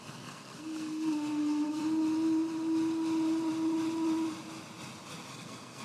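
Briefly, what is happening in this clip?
Narrow-gauge geared steam locomotive drawing closer, its running noise growing slowly louder.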